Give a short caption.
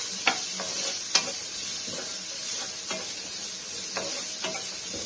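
Sliced onion and chilies sizzling in hot oil in a wok as they are stir-fried with a wooden spatula, which clicks and scrapes against the pan.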